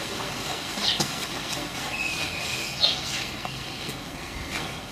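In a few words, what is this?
bird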